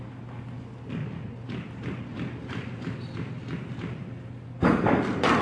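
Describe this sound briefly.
Squash ball struck back and forth on a glass court: irregular sharp knocks of the ball off racket strings, front wall and glass walls, echoing in a large hall. Bursts of voices rise several times between the shots.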